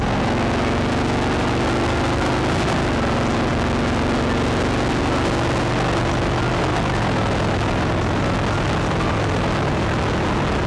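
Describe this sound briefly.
Motorcycle engine running steadily at road speed, with heavy wind and road noise.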